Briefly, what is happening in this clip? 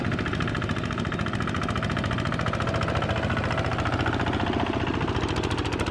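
Two-wheel walking tractor's single-cylinder diesel engine running steadily under load while hauling a trailer of rice sacks through mud, with the rapid even beat of its firing strokes. The engine note changes abruptly a few times.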